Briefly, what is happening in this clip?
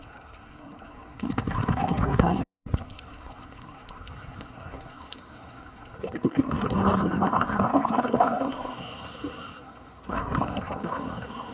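Scuba regulator exhaust heard underwater.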